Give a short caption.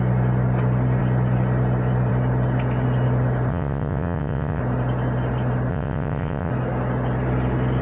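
Caterpillar diesel engine of a Peterbilt 389 semi truck running steadily under way, a low even drone with road rumble.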